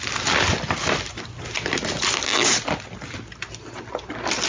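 Christmas wrapping paper crinkling and tearing as a present is unwrapped by hand, loudest about two and a half seconds in.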